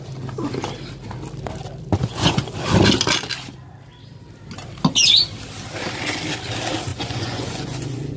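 Plastic bag crinkling and rustling as a new refrigerator compressor is unwrapped and lifted out of a cardboard box, with light knocks and scrapes of its metal housing. Short high chirps come about four and a half seconds in.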